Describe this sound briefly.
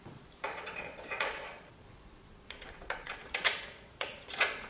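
Light metallic clicks and clatter of bike brake parts being handled and fitted: a brake booster and brake-arm hardware knocking against each other, in three short bursts of rattling.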